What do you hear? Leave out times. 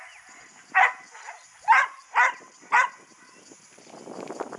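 A working dog barking at cattle as it works them.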